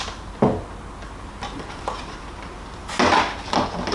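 Plastic packaging and a shrink-wrapped Blu-ray case being handled: two sharp clicks at the start, then a burst of plastic rustling and clattering about three seconds in as the case is set down on the table.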